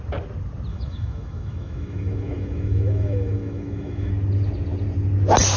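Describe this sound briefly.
Birds chirping over a low outdoor rumble.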